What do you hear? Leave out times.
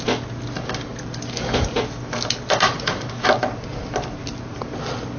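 Scattered small clicks and light knocks of hard plastic as a plastic action figure's arm and shoulder joints are moved and posed by hand.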